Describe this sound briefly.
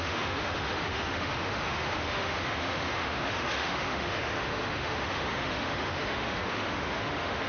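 Double-stack container train rolling past downgrade: a loud, steady rumble and rush of steel wheels on rail from the passing well cars.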